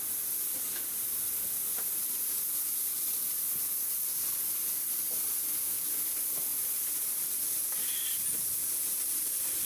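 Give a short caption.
Steam locomotive letting off steam: a loud, steady high hiss.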